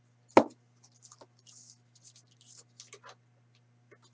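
Camera being picked up and handled: a sharp knock about half a second in, then light scratching and rubbing with a few small clicks, over a steady low hum.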